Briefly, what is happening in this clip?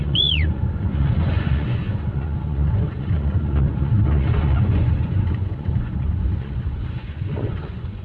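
A vehicle heard from inside its cabin: steady low engine and tyre rumble while driving on a wet road.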